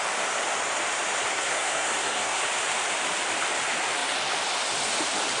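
A small waterfall cascading down over boulders: a steady rush of falling water.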